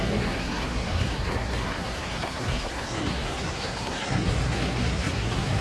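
Heavy rain falling steadily, a dense hiss.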